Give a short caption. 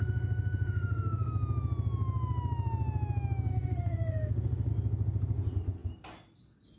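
2006 Yamaha Mio Sporty's single-cylinder engine idling with a rapid, even pulse.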